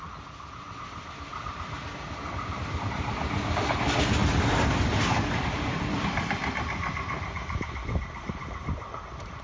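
NSW 620/720 class diesel railmotor set passing through without stopping: engine and wheel noise build to a peak about four and a half seconds in as it goes by, then fade, with the clicking of wheels over the rails near the end.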